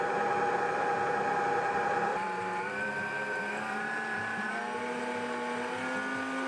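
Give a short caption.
Mito MX 100 stand mixer's motor whirring as its wire whisk beats eggs and sugar in a steel bowl.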